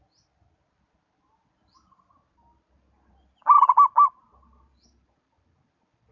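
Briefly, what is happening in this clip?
Zebra dove (perkutut) cooing.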